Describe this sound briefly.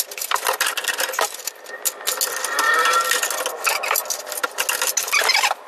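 Plastic boiler control-panel housing being handled and fitted into the boiler casing.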